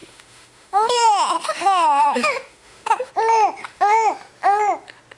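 Young infant cooing and babbling. A short held coo comes first, then a run of high squealing sounds from about half a second in. Near the end come three short rising-and-falling 'ah' sounds about half a second apart.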